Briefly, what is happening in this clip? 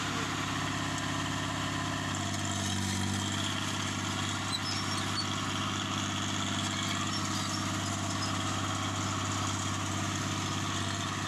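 Crawler bulldozer's diesel engine running steadily under load as the dozer pushes brush and small trees with its blade.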